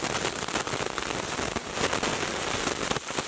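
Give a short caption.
Steady heavy rain falling, a dense continuous patter.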